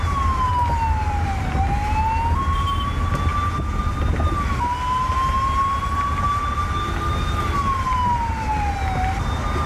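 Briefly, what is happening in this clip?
Emergency vehicle siren wailing, its pitch sweeping slowly up and down over and over, with the low rumble of a vehicle engine and road noise underneath.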